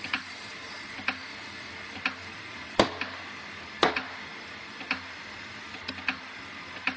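Sharp clicks roughly once a second over a steady hiss while a tire on a tire changer is inflated through an air chuck on the valve stem. Two louder knocks come about three and four seconds in.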